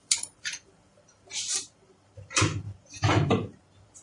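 A few faint clicks and knocks with short rustling bursts between stretches of quiet: kitchen utensils and items being handled beside an empty oiled frying pan.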